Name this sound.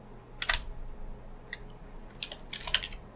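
computer keyboard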